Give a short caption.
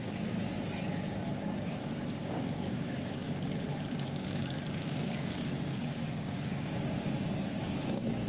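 Motorcycle engine running at steady revs while riding, with wind and road noise.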